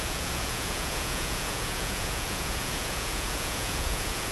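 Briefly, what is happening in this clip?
Steady rush of turbulent whitewater pouring out of a dam spillway gate.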